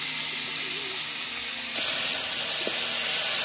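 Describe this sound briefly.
Chopped kohlrabi and potato sizzling in hot oil in a wok.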